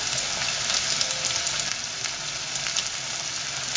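Chicken bonda batter balls deep-frying in hot oil in a pan: a steady sizzle with frequent small crackles.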